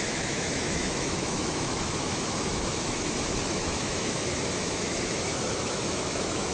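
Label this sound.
river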